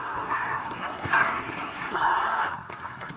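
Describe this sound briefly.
A few sharp thuds of a football being played.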